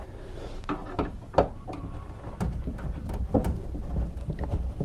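Screwdriver working the screws that hold a tumble dryer heater to its sheet-metal back panel: a string of faint, irregular metal clicks and ticks.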